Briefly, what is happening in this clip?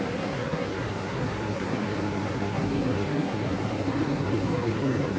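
Electric fan running on a homemade foam-box air cooler: a steady rush of air with a faint constant hum.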